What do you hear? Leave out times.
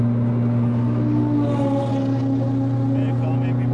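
Honda S2000 F20C engines with cold-air intakes and single exhausts. They run at a steady drone.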